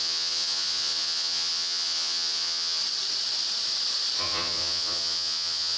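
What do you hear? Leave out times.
Several CO2 fire extinguishers discharging at once: a loud, steady hiss of carbon dioxide gas escaping.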